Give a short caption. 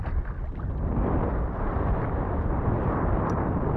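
Water sloshing and splashing around a hunter wading through shallow marsh water, with wind rumbling on the microphone.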